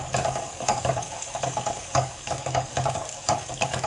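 Eggs sizzling in hot oil in a nonstick wok while a spatula scrapes and taps against the pan, stirring them into scrambled egg. The scrapes and taps come several times a second, at an uneven pace.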